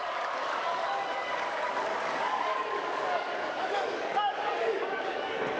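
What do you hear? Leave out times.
Many voices shouting and calling out around a Muay Thai ring during a bout, with a few sharp thuds of blows landing.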